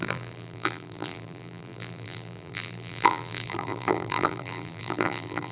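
A utensil scraping and clinking against a metal frying pan as oil is spread over its surface: a few separate taps at first, then a busier run of scraping from about halfway.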